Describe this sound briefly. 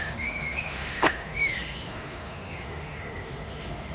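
Woodland birds calling, with short chirps and gliding whistled notes now and then over a low steady background rumble.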